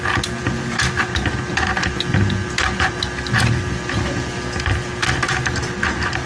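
Irregular plastic clicks and taps from the opened mini sewing machine's mechanism as it works, over a faint steady hum. A cracked plastic drive part lets the mechanism skip and jump, so only the needle goes down while the rotating part does not turn.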